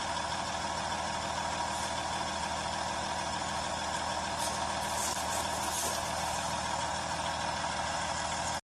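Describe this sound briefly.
Audi A4 B5 2.5 V6 TDI diesel engine idling steadily, heard close to the tailpipe.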